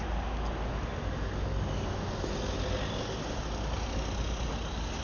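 Steady road traffic on a city street, cars passing with a low rumble. A brief loud swish with falling pitch comes right at the start.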